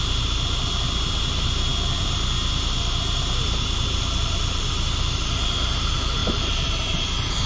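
A motor running steadily: a low drone with a thin, high, steady whine over it.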